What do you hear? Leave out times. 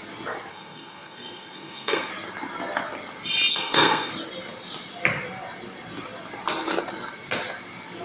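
Chicken and potatoes frying in oil in a lidded pot.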